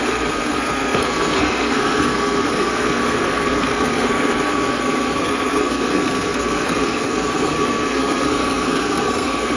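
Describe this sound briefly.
Gyoza steaming and frying in a covered pan on an induction cooktop: a steady bubbling sizzle over the hum of the hob.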